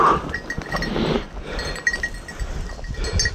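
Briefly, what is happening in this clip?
Footsteps brushing through dry bracken and grass.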